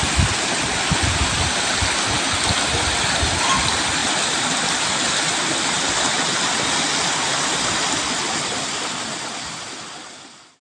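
Steady rush of a shallow stream flowing over rocks, with a few low bumps of wind on the microphone about half a second in; the sound fades out near the end.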